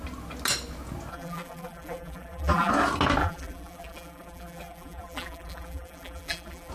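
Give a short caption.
Ladle clinking and scraping against a pot and bowl as soup is served.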